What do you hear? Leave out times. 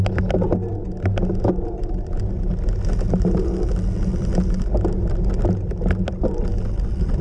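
Cyclocross bike rattling and clattering over rough off-road ground, with wind rushing over the microphone.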